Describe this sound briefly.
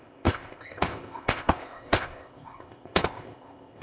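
A multi-shot firework firing shot after shot into the air.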